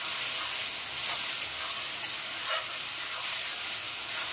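Chicken and vegetables sizzling steadily in a steel kadai while a metal spatula stirs them, scraping and knocking against the pan a few times, the sharpest knock about two and a half seconds in.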